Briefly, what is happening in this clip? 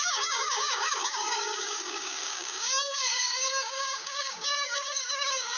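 Air squealing out of an inflated latex balloon through its stretched-open neck.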